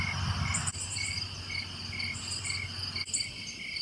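Crickets chirping outdoors, one with a regular chirp repeating a little over twice a second over a higher trill. A low rumble sits under them during the first second.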